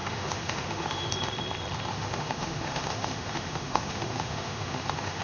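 Jaggery syrup with coconut and peanuts boiling hard in a steel pot, a steady bubbling with many small pops. The syrup has reached thread stage (kambi paagu) and is still cooking toward hard-ball stage for candy.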